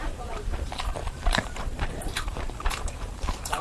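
A person chewing a mouthful of rice and curry close to the microphone, with irregular wet smacks and clicks.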